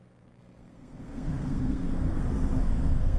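A low rumbling noise fades in about half a second in and grows steadily louder.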